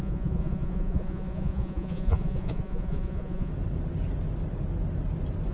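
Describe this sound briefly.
Semi-truck's diesel engine idling, a steady low rumble heard inside the cab.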